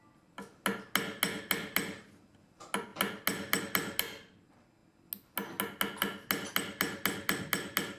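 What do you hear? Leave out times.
Small hammer tapping a steel pin punch against a pistol slide, fitting the new front sight.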